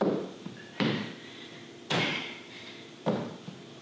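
Four thuds about a second apart as hands and feet hit the floor during burpees with a jump.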